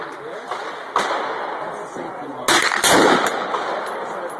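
AR-15 rifle in .223 firing at an outdoor range: two sharp shots in quick succession a little past the middle, the second the loudest, each trailing off in an echo, with a fainter report about a second in.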